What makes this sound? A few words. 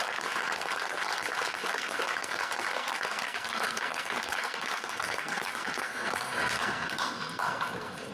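audience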